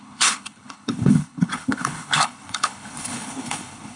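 Handling clicks and knocks from a fixed-blade knife and its Kydex sheath: about six sharp, separate clicks, with a heavier knock about a second in.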